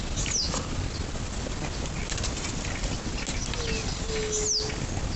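Birds calling faintly: a short, high, falling whistle about half a second in and again about four and a half seconds in, with a low held note for about a second just before the second whistle. A few sharp clicks fall in between.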